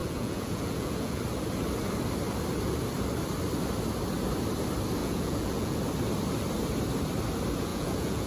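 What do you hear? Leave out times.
Steady rush of water from a river waterfall and rapids.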